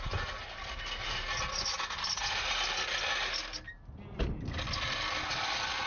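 Rapid, continuous ratcheting clicks from a tool during a car tire change. They break off about four seconds in with a single heavy thump, then go on again until just before the end.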